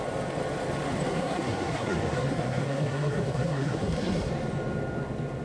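Diesel locomotive passing close by, its engine running and steel wheels rolling on the rails. It grows loudest about three seconds in and fades as it goes past.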